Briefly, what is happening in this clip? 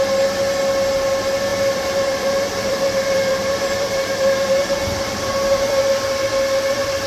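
EG4 6000XP solar inverters' cooling fans running flat out under near-overload: a steady, loud rushing hiss with a constant high whine.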